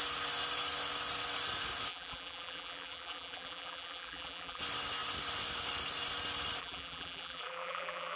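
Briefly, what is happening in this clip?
Electric angle grinder spinning up and cutting through the steel diagonal struts of a REVA G-Wiz seat frame. Its pitch sags a little as the disc bites.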